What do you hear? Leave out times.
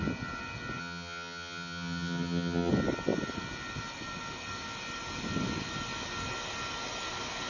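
NCTD Sprinter diesel railcar (Siemens Desiro) approaching the station.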